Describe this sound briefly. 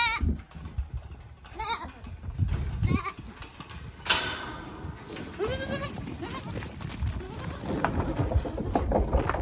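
Goat kids bleating again and again, short quavering cries from several animals.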